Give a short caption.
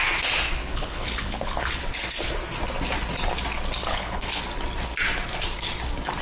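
Noodles being slurped and chewed close to the microphone.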